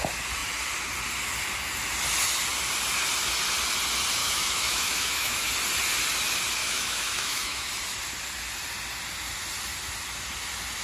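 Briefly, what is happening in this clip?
Peppers, onions and chicken sizzling in hot oil on a wide round steel griddle.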